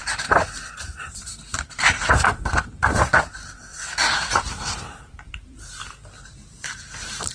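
Paper pages of a large book being handled and turned: rustling and crinkling in several bursts, loudest about two to three seconds in.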